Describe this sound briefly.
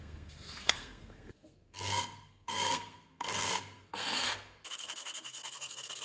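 A steel dagger blade rubbing across paper in four quick, hissy strokes.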